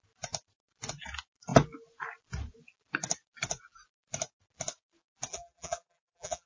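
Irregular clicking of a computer mouse and keyboard, about two or three sharp clicks a second.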